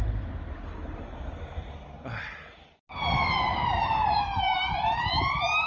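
City traffic rumbling, then after a break, emergency vehicle sirens start up. One fast yelp rises and falls several times a second, over a slower wail that dips and climbs again.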